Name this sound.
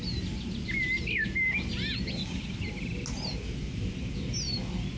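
bird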